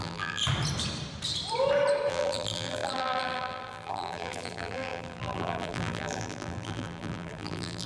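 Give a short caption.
Basketball game sounds in a large gym: a basketball bouncing on the hardwood court, with short sharp impacts throughout and players' voices calling out a couple of times.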